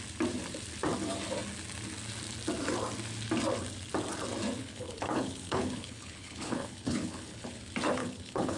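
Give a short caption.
Fried chicken pieces and shallots sizzling in a non-stick wok as a spatula stirs and tosses them, scraping and knocking against the pan in quick, irregular strokes over a steady hiss.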